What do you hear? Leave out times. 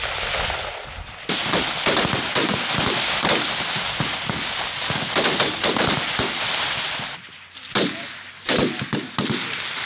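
Single rifle shots from a firing line of 5.56 mm M16A2 rifles and M4 carbines, irregularly spaced, some sharp and close, others fainter. There are well over a dozen shots.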